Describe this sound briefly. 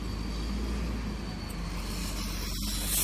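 Aerosol contact cleaner sprayed onto a magnetic switch's terminals in three short hissing bursts, the last one the longest, cleaning contacts on a circuit that has lost its power supply.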